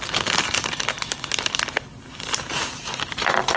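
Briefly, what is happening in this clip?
Crinkling of a small clear plastic parts bag being handled and opened, irregular and crackly.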